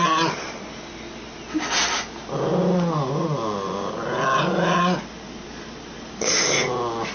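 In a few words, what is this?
dog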